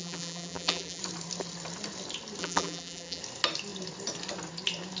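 Battered bajji slices deep-frying in hot oil in a steel kadai: a steady sizzle with scattered crackles and pops.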